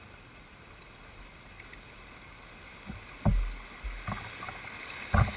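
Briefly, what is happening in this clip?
Kayak paddling: water splashing and sloshing around the boat, with irregular knocks against the hull.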